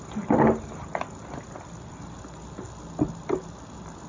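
Fluffy slime being kneaded and squeezed by hand, giving scattered wet squelches and sticky pops, the loudest about half a second in.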